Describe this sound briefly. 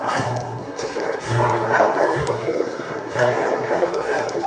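Many shelter dogs barking, yipping and whining over one another in a continuous, echoing din.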